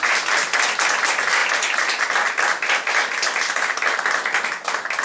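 Audience applauding, breaking out all at once and going on steadily.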